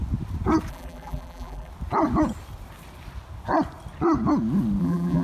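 Young German shepherd barking to get the other dog to play: five short, sharp barks, the last running into a wavering whine-like grumble for about a second.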